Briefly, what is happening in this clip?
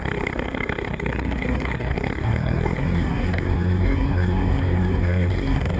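Model airplane's motor and propeller running steadily, heard from a camera riding on the plane.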